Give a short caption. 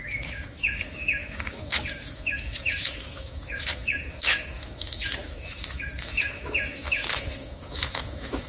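Forest ambience.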